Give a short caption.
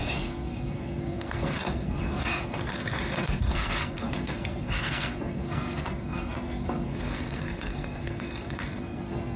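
Kitchen handling noises around a crepe in a nonstick frying pan.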